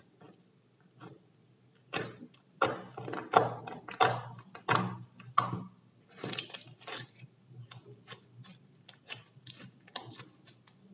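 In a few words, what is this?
slime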